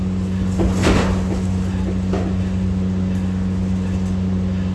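A steady low machine hum, with a short metallic clatter about a second in and a fainter one a little over a second later, from small steel parts being handled and set in place at a truck gearbox housing.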